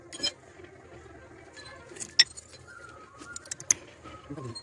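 Hammer tapping the thin steel blade of a small hand-made mason's trowel against a hammer head used as an anvil. The strikes are sharp, metallic and spread out, a handful in all, two of them louder, one in the middle and one about four seconds in.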